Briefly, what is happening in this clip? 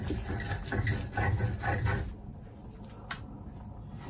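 Stone roller being rubbed back and forth over a flat stone grinding slab (shil-pata), grinding a moist dried-fish paste. There are two stretches of grinding, with a few sharp knocks of stone on stone between them.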